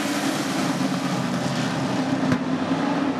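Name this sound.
race trucks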